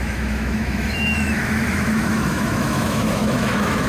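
Road traffic passing beyond the garden: a steady rumble and hiss that swells toward the end, like tyres on a wet road. One brief high chirp sounds about a second in.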